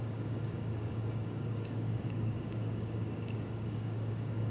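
A steady low hum, with a few faint clicks as a threaded coaxial antenna connector is screwed onto a radio unit's socket.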